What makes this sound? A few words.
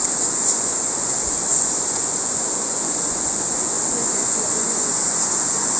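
insects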